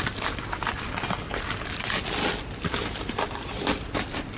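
Clear plastic wrapping from a CD album crinkling as it is handled, a run of short, irregular crackles.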